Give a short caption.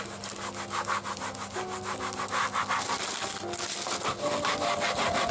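A baren and the printer's hand rubbing the back of thin paper on an inked end-grain woodblock, pressing the ink into the paper to take a print.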